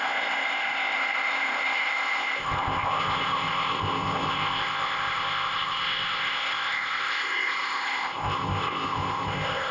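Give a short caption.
IAME X30 125cc two-stroke kart engine at full racing pace. The engine note climbs steadily down a long straight and holds near its top.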